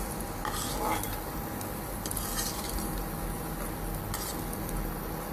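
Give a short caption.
Metal slotted spoon lifting fried cashews and almonds out of hot ghee in a kadai, clinking and scraping against the pan and a steel bowl several times, over a light sizzle of the ghee.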